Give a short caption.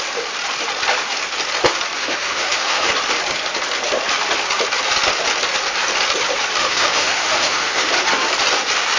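Horse-drawn cart rolling along a street.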